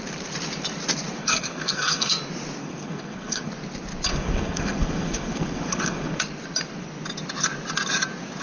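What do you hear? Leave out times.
Light metallic clicks and clinks, irregular and scattered, as a folding Esbit pocket stove is handled and unfolded.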